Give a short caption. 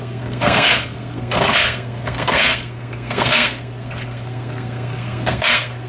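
Kitchen food prep: a metal garlic press knocks and clacks against a ceramic bowl.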